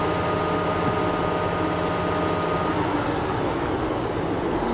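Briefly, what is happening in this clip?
Liebherr R954 excavator's diesel engine running steadily.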